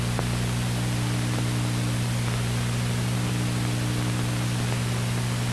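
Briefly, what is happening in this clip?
Steady electrical mains hum over even hiss, the noise floor of an old film soundtrack transfer.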